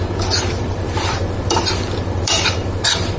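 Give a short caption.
A spoon stirring and tossing spice-coated jackfruit pieces in a metal pan.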